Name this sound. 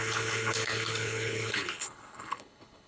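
DC motor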